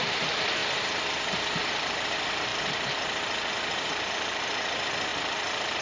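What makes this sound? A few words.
train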